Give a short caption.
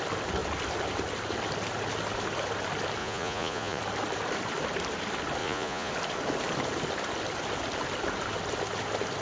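Lake drain outlet pipe discharging a steady stream of muddy water that splashes down below its mouth. The drain is running freely, its beaver clog cleared.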